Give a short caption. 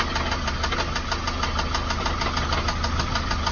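Ford Focus hatchback's engine idling with a steady, rhythmic knock from the bottom end, loudest nearest the driver's side. The owner takes it for rod knock.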